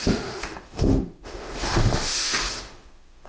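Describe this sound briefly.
Cardboard packaging scraping and rustling as the plastic body of a pond UV clarifier is slid out of its box and set down, with several knocks of the housing against the box and tabletop.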